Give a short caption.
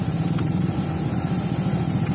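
Low, steady rumble of an idling engine.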